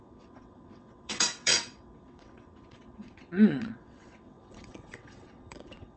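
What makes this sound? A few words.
fork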